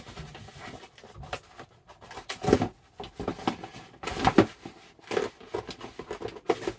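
Cardboard shipping box being torn and pulled open by hand: scraping and crackling of the flaps in irregular bursts, loudest about two and a half seconds in and again about four and a half seconds in.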